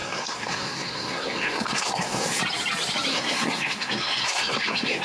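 A flock of Indian silverbills making rapid short chips and clicks, growing dense from about one and a half seconds in.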